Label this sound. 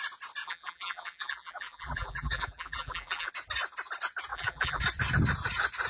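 partridge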